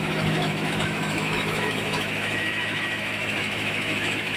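Belt-driven rice mill running steadily while milling palay into white rice: a constant mechanical drone with a hiss of grain pouring through the chute.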